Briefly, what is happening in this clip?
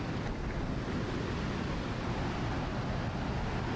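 Steady, loud rush of water from a waterfall, an even roar with no let-up.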